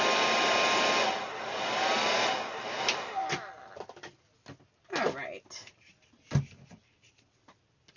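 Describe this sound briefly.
Hand-held blow dryer running steadily to dry wet watercolour on paper.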